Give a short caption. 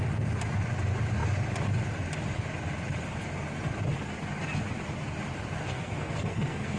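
Jeep engine running steadily at low speed on a rough mountain track, with a few sharp knocks and rattles.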